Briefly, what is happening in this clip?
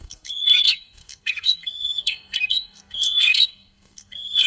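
A caged prenjak kepala merah (red-headed prenjak) calling loudly and incessantly.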